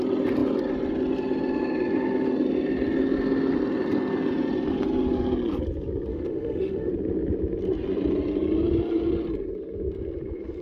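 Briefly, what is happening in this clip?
Electric motor and drivetrain of a Traxxas TRX-4 RC crawler whining as it crawls over rock. The pitch holds steady for long stretches and shifts a couple of times with the throttle.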